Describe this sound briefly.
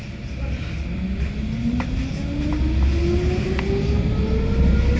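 Stuttgart Zacke rack railcar pulling away: its electric traction drive whines, rising steadily in pitch as it gathers speed.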